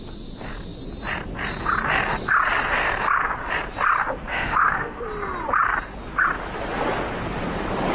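Crows cawing: a series of about seven caws, starting about two seconds in, over a steady background hiss.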